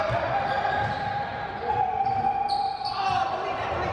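A basketball bouncing on a hardwood gym floor among players' footfalls, echoing in a large indoor gym, with a long steady tone through the middle.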